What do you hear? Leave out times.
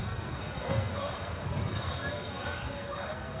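Basketball game in a gymnasium: a ball bouncing on the hardwood floor and players' voices and calls, echoing in the large hall.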